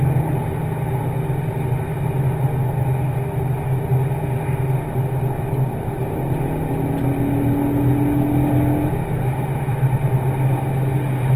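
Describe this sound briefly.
In-cabin sound of a 2013 Ford Focus ST's turbocharged 2.0 EcoBoost four-cylinder breathing through an MRT Eco-Flow axle-back exhaust, with the Sound Symposer switched off, cruising at highway speed with a steady low engine drone.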